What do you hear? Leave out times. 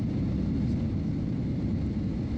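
Steady low rumble of an airliner's jet engines and rushing air, heard inside the cabin during the climb after take-off.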